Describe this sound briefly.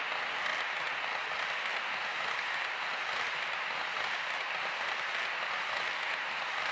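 Model electric train with a long string of low-floor wagons carrying model lorries running past close by, wheels clicking steadily over the rail joints.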